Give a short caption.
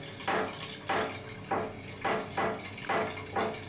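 Tin pop-pop tug boat's candle-heated steam engine popping: a few sharp, widely spaced pops.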